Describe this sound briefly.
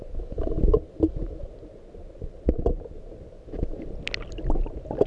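Muffled underwater rush of water stirred by a swimmer's arm strokes and kicks, heard from below the surface.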